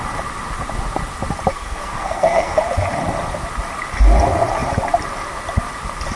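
Muffled underwater sound picked up by a submerged camera: scattered soft low knocks and bumps, with two short gurgling bursts, the second starting with a low thump about four seconds in.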